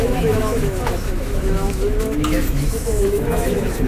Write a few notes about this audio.
Near the cinema, there's a food truck with a long waiting line : this could be a good presage for good food ! Indian people prepair indian wrap food. Into the line, I'm waiting to buy my meal. Some persons speak about the good food, some other the next film upcoming. It's a classical ambience of the Tours city, outside from the touristic places.